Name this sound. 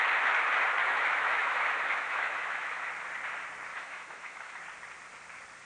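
applause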